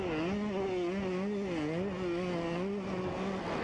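2003 Yamaha YZ125 two-stroke motocross engine running under throttle, its pitch rising and falling several times as the rider works the throttle. Near the end the clear engine note drops away into a rough rushing noise.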